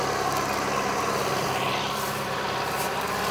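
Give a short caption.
John Deere tractor's diesel engine running steadily under load while it drives a rotary cutter (bush hog) through brush and tall grass.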